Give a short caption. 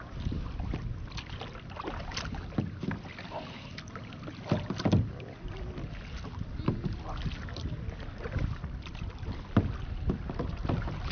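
Kayak paddle strokes in calm lake water: blades dipping, splashing and dripping in an uneven run of small splashes and ticks.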